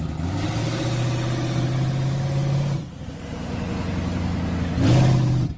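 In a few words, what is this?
pickup truck engine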